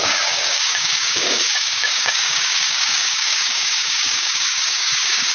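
Venison tenderloin, mushrooms and shallots sizzling steadily in butter in a hot pan over a campfire.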